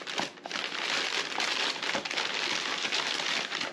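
Brown kraft packing paper crinkling and rustling as it is handled and pulled out of a shipping package by hand.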